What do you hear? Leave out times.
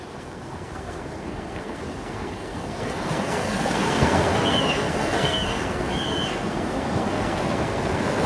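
Ocean surf washing onto a beach, a steady rushing sound that fades in from silence and grows louder.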